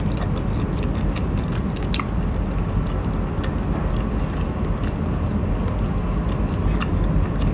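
A person chewing a mouthful of baby squid and rice, with small wet clicks scattered through and one louder click about two seconds in, over a steady low hum.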